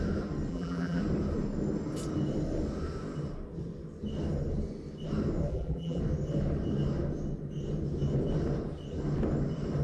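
Robot combat arena ambience: a steady low hum and rumble from the arena and the robots' drive motors as two small combat robots push against each other. A faint short high tone repeats about once or twice a second.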